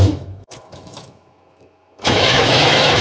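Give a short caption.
Chevrolet L48 350 small-block V8 cranking over on its starter for a compression test.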